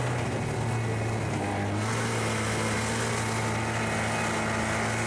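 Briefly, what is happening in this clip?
Snowmobile engine running steadily under way, heard from on board.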